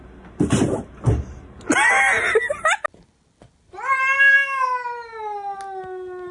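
A domestic cat's long, drawn-out yowl lasting about three seconds, sagging slightly in pitch and then rising at the end. It follows a burst of clattering and thumps in the first three seconds.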